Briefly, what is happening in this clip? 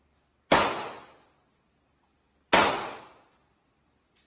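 Gunshots at an indoor shooting range.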